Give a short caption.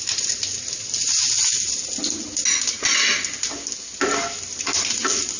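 Bay leaves, cumin seeds and crushed whole garam masala sizzling in hot oil and butter in a kadai, a spatula stirring them with repeated clicks and scrapes against the pan.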